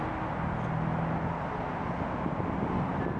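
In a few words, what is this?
traffic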